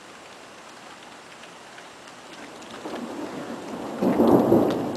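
Steady rain falling, with a roll of thunder that builds about three seconds in, is loudest near the end, and begins to fade.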